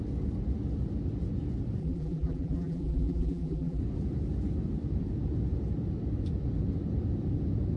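Steady low rumble of an Airbus A319's engines and airflow, heard inside the cabin as the airliner descends on approach to land.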